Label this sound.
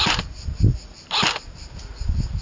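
airsoft gun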